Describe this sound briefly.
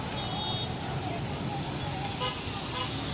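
Busy street noise of traffic and a crowd of voices.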